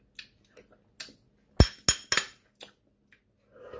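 A metal spoon and a white glass soup bowl clinking as the bowl is handled: about seven sharp clicks and knocks over the first three seconds, the loudest about two seconds in.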